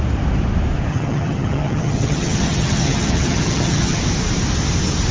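Waterfall rushing: a steady, dense wash of falling-water noise. About one and a half seconds in, a steady high hiss joins it.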